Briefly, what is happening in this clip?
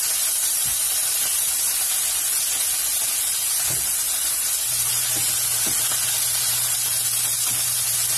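Salmon fillets sizzling steadily in a hot non-stick frying pan, with a few faint taps of a spatula against the pan.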